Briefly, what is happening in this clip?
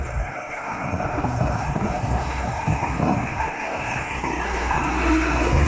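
Isuzu dump truck's diesel engine running as the truck drives up and passes close by, growing louder as it comes alongside.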